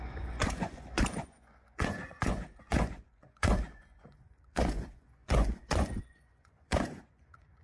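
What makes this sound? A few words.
pistol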